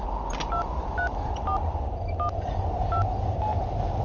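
Touch-tone phone keypad being dialed: seven short dial-tone beeps at uneven intervals, over a steady low background drone.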